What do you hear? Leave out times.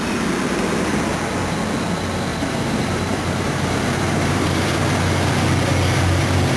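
NJ Transit train passing close by with its GP40PH-2B diesel locomotive: the cars roll past first.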